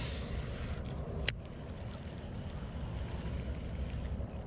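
Wind buffeting an action camera's microphone as a steady low rumble, with a brief hiss in the first second and a single sharp click about one and a half seconds in.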